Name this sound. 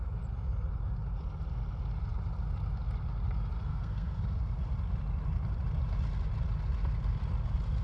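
aircraft engine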